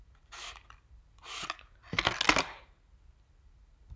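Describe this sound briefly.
Hands opening a plastic makeup palette and its packaging: a few short rustles and clicks.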